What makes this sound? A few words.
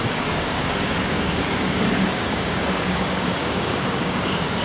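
traffic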